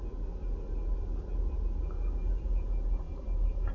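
A steady low background rumble with no distinct knocks or clicks.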